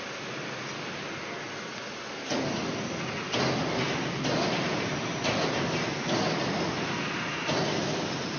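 Overhead crane running while it carries a suspended injection moulding machine: a steady mechanical rumble that gets louder about two and a half seconds in, with knocks roughly once a second.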